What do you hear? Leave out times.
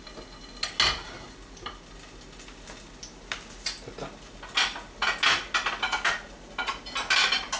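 Mackerel fillet frying with a quiet, steady sizzle in a ceramic-coated frying pan, broken by sharp knocks and scrapes of a wooden spatula against the pan.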